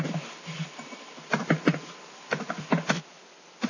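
A series of about a dozen irregular short taps, bunched in small clusters, heard over a video-call connection.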